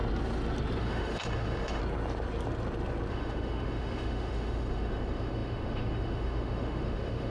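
Sailboat's engine running steadily with a low, even hum. One sharp click about one and a half seconds in.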